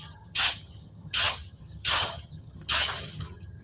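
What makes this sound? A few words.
broom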